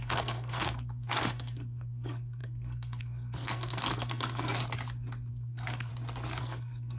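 Crinkly snack bag of cheddar Cheetos pretzels rustling in bursts as a hand reaches in and picks out pieces, with crunching of the hard pretzels being chewed. A steady low hum runs underneath.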